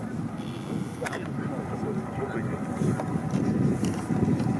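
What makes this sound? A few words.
wind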